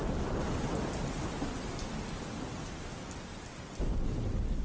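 Steady rain with rolls of thunder. A low rumble breaks in at the start and fades over about four seconds, and another starts suddenly near the end.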